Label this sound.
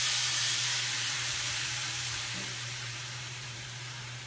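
sizzling steam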